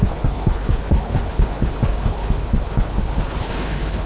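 Fingertips tapping rapidly on the body for EFT, a faint, even run of dull thumps about five a second, picked up by a clip-on microphone; the taps grow fainter near the end.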